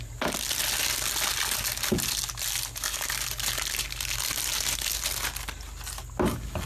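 Clear plastic bag crinkling as a new ignition coil is pulled out of it. A few sharp knocks come through the crinkling, the loudest near the end.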